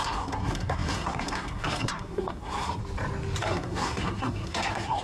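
Aluminium drink cans being fed one after another into a TOMRA reverse vending machine: a run of irregular clicks, clanks and rattles from the cans and the machine's intake mechanism, several a second.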